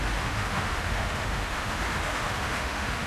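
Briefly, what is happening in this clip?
Heavy rain falling steadily, an even, unbroken hiss of many drops.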